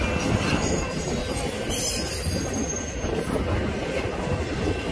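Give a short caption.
Double-stack intermodal freight cars rolling past close by: a steady, loud rumble of steel wheels on rail with thin, steady squealing from the wheels.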